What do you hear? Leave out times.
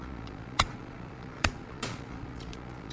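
Chopsticks clicking and knocking against a bowl and the table while someone eats.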